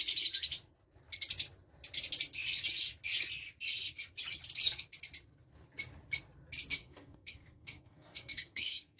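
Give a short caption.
Caged lovebirds chattering.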